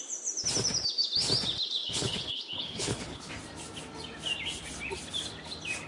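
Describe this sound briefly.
Small birds chirping in quick, short, repeated calls.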